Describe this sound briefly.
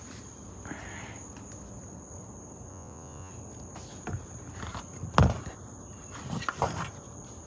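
Scattered clicks and knocks as a Tesla-to-J1772 charging adapter and a Tesla charging plug are handled on a plastic bin lid.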